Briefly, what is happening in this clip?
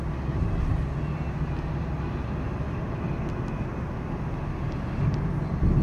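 Car driving, heard from inside the cabin: a steady low rumble of engine and tyres on the road.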